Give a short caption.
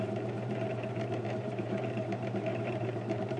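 Vintage Sears Kenmore belt-drive washing machine in its spin cycle: the motor, belt drive and spinning tub give a steady hum and whir. The owner suspects a transmission or wig-wag fault, with the agitator seeming to agitate while it spins.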